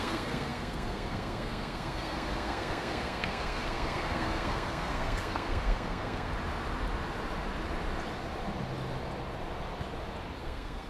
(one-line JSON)
{"title": "Raglan St, Waterloo NSW, Australia - Raglan Walk", "date": "2020-07-10 21:15:00", "description": "The centre of Raglan Street Recorded with a Zoom Mic Pro", "latitude": "-33.90", "longitude": "151.20", "altitude": "34", "timezone": "Australia/Sydney"}